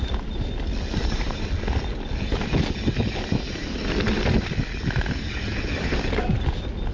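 Wind buffeting the microphone over a steady low rumble, with a shifting hiss above it.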